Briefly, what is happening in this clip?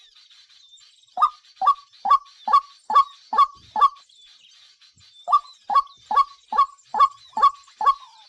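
White-breasted waterhen calling.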